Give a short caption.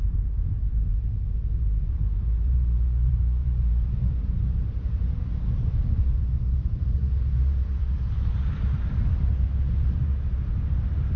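Steady low rumble of a vehicle driving along, engine and road noise.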